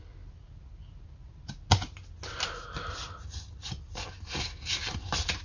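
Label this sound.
card pack wrapper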